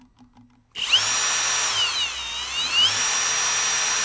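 Kobalt 24V cordless drill starting up about a second in and running at high speed with a steady whine, its pitch dipping and coming back up once midway, as it drills out a carburetor main jet with a number 62 bit. A few faint clicks come before the drill starts.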